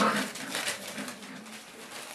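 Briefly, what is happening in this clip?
Five-week-old Boerboel puppies making low grunting sounds.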